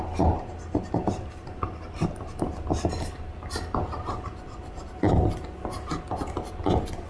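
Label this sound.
stylus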